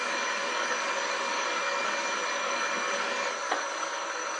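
Harrison M250 metal lathe running with its chuck spinning: a steady whir with several constant high whining tones. A single sharp click comes about three and a half seconds in.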